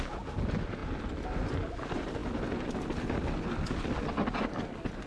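Mountain bike riding down a dirt singletrack, heard through a moving camera: steady wind rush on the microphone with tyre noise and short clicks and knocks from the bike rattling over bumps.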